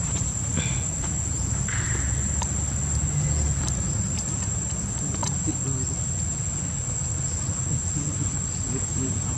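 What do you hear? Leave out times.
Insects droning steadily in one unbroken high-pitched tone, over a low rumble, with a few faint clicks and short chirps.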